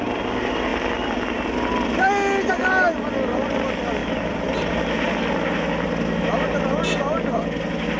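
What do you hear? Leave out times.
Helicopter's rotor and turbine engine running steadily at full power as it lifts off from a dusty field and climbs away.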